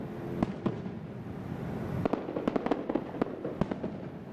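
Aerial firework shells bursting overhead: a sharp bang as the sound begins, two more about half a second in, then a rapid run of crackling reports followed by one deep bang.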